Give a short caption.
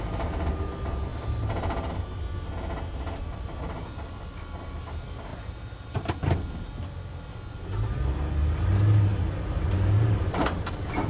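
Truck engine running as the truck drives through a parking structure.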